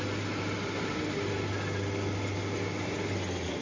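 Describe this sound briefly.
Kubota DC-70 Plus combine harvester's diesel engine running steadily under load.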